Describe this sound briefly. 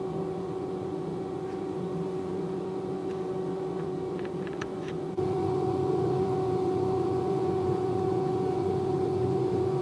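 A steady mechanical hum over a faint hiss, holding one constant pitch throughout, in a small tiled room.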